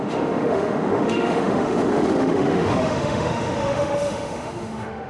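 Metro train passing, its rumble swelling to a peak about two seconds in and then fading, with a wheel-squeal tone after the peak.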